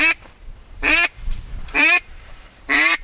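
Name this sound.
duck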